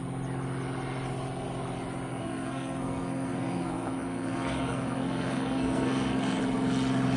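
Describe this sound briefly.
Light single-engine propeller plane towing a banner.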